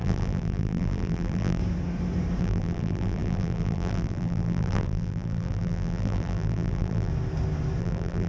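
Yamaha outboard motor running steadily under way at cruising speed, heard from inside the boat's wheelhouse. It cuts off suddenly near the end.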